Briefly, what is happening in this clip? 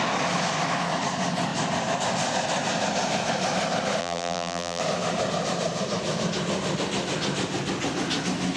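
Large steam locomotive and its tender running past close by, with wheels clattering over the rail joints and steam hissing.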